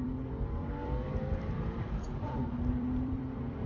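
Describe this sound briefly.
Porsche 911S flat-six engine and road rumble heard from inside the car, loud and steady.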